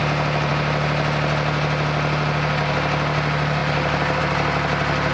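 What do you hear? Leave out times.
John Deere 310B backhoe's four-cylinder diesel engine running at low speed, its note shifting slightly a few times as the machine is driven slowly.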